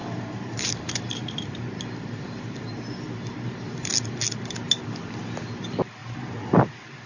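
Scattered small metallic clicks and clinks of a screwdriver working screws and handling the metal housing of an electric drill during reassembly. A duller knock near the end is the loudest sound.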